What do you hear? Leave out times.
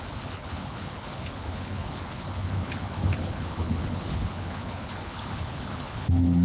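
Steady rain falling.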